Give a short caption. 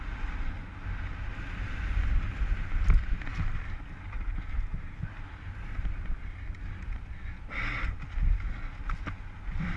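Downhill mountain bike clattering at speed over rough dirt, rocks and roots, with wind rushing over the helmet-mounted microphone and sharp knocks from impacts now and then.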